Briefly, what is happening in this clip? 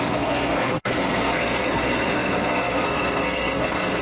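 Air die grinder running at high speed, its small grinding stone held against the edge of a steel mower blade: a steady, high-pitched whine and grinding squeal.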